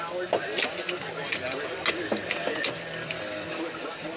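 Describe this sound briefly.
Sailboat deck hardware on the mainsail outhaul line giving a handful of sharp, irregular clicks as the line is worked, over a steady rush of wind and water.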